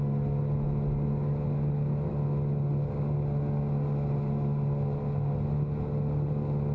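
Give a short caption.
Yamaha 9.9 hp two-stroke outboard kicker motor running steadily at wide open throttle, a constant low drone pushing the loaded boat along at about 5 mph.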